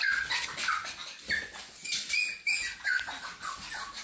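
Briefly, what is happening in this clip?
Cockapoo puppies at play, giving short, high-pitched yips and whines scattered throughout, mixed with small clicks and taps.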